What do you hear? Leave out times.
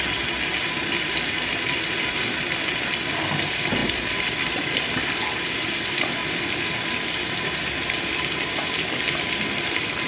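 Paste of onion, garlic and green chilli sizzling in hot ghee in an aluminium degchi: a steady frying hiss with scattered crackles.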